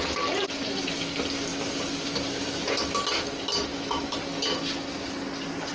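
Chopped onion hitting hot oil in a pressure cooker and sizzling steadily. About halfway through, a slotted metal spoon stirs it, clinking several times against the side of the cooker.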